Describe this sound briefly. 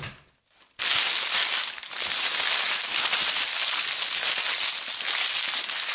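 Brown kraft packing paper rustling and crinkling as it is pulled out of a cardboard box and crushed by hand into a ball.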